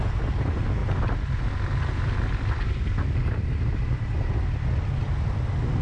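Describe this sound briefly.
Suzuki GSX-R150's single-cylinder engine running under way in motorbike traffic, under heavy low wind rumble on the microphone, with surrounding traffic noise and a few short high beeps now and then.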